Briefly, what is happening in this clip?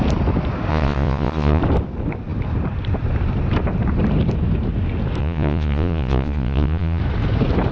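Wind buffeting the microphone of a camera on a moving scooter, with the scooter's running motor and road noise underneath.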